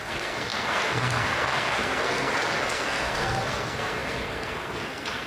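Audience applauding: a steady patter of clapping that slowly fades near the end.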